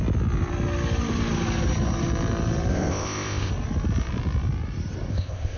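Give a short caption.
Electric giant-scale RC Chinook tandem-rotor helicopter flying past: the whine of its electric motor and the beat of its two rotor heads, the pitch sliding as it goes by. Wind gusts on the microphone underneath.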